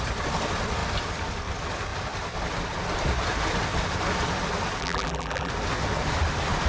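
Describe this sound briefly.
Steady rush of wind and sea along a sailing yacht's hull as it sails fast, at about eight knots in around 20 knots of wind, with wind buffeting the microphone.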